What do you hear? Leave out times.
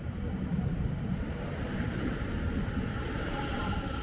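ITX-Saemaeul electric train pulling in alongside the platform.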